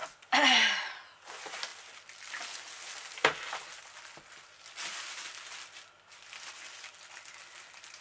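Clear plastic wrapping crinkling as a plastic-bagged lap desk is turned over and handled on a table. A sharp click right at the start, a brief loud sound falling in pitch about half a second in, and a knock a little under three and a half seconds in as the desk comes down on the table.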